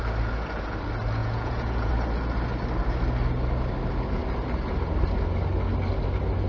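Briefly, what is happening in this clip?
Electric O gauge model locomotive and its goods wagons running along garden track: a steady low motor hum with the rumble of wheels on the rails, slowly growing louder as the train comes nearer.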